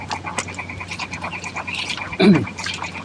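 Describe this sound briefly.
A faint, steady, high-pitched pulsing animal chorus.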